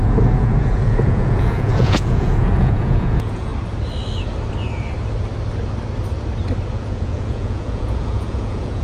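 Steady low rumble of road noise inside a moving car's cabin, cutting off about three seconds in to a quieter, even hum of outdoor traffic and idling vehicles.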